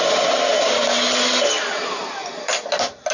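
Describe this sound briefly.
Makita MLT100 table saw running at full speed.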